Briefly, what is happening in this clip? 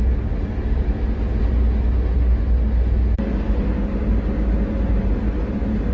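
Steady low rumble and hum inside a night-train sleeper carriage.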